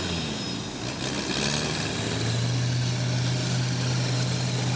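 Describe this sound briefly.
Sherp amphibious ATV engines running, rising and falling in pitch several times as a Sherp drives through water and broken river ice.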